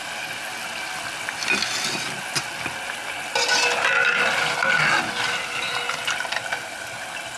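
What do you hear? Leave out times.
Oil sizzling in a cast-iron pot while fried potato curls are scooped out with a metal skimmer, with several bouts of scraping and clinking of the skimmer against the pot.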